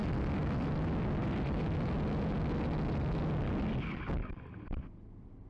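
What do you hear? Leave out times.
Syma X5C quadcopter's small brushed motors and propellers whirring loudly, picked up by its own onboard camera microphone.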